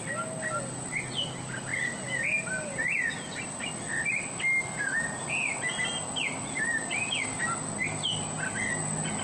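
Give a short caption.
Many birds chirping and calling together in the trees, a dense run of short, quick chirps throughout, over a steady high-pitched tone.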